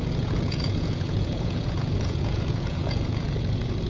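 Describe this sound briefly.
Minimax 1100R ultralight's engine and propeller running steadily at taxi power, a low even hum with no rev-up, with scattered light ticks and rattles over it.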